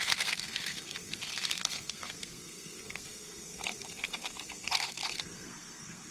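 Crinkling and tearing of a Shin Ramyun soup-powder sachet in several short bursts of crackly rustle as it is opened and shaken out into a camp stove pot. A steady faint hiss takes over near the end.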